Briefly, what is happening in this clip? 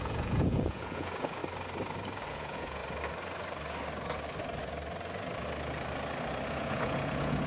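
Toyota Land Cruiser Prado 90's engine running at low revs as the 4x4 crawls over a dirt trail, slowly getting louder.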